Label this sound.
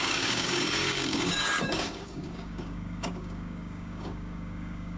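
power tool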